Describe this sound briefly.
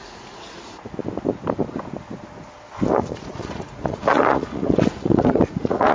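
A man's footsteps and the knocks and scuffs of a Cannondale 29er hardtail mountain bike as he mounts it and rides off over paving stones.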